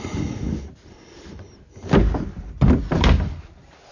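Pre-hung interior door in its wooden jamb being fitted into a framed rough opening: a scraping rub against the studs at first, then three heavy knocks as the frame is pushed into the opening.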